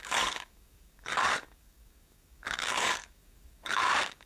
Pills shaking and striking against the bottle's interior surface.
pills, shaken, shaking, shook, rattle, motion, rattling, shake